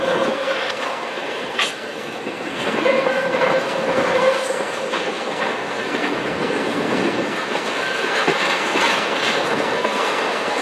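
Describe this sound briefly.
Freight train of tank cars rolling past at close range: steady wheel and rail noise with the clickety-clack of wheels over the track and occasional sharp clanks.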